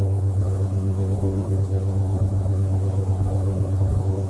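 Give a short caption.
Steady low hum over a soft, even rumbling background noise that does not change.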